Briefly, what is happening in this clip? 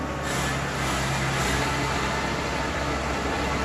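Kubota combine harvester's diesel engine running steadily at a constant speed, a low even hum.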